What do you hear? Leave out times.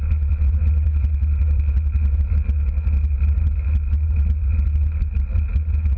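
Steady heavy wind rumble and tyre roll from a camera vehicle moving at constant speed on a wooden velodrome track, with a constant high whine throughout.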